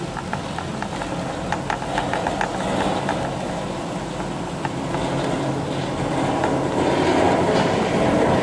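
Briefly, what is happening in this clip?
Chairlift haul rope running over a tower's sheave wheels.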